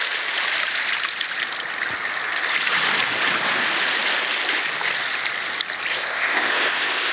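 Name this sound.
waves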